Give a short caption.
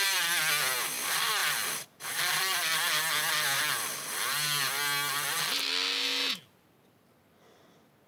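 Homemade mini drill's small DC motor spinning a sandpaper drum against the edge of a tape measure blade.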